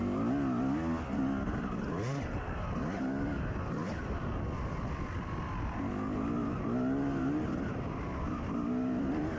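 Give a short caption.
Yamaha YZ250's single-cylinder two-stroke engine revving hard and easing off, over and over, as the motocross bike is ridden round the track.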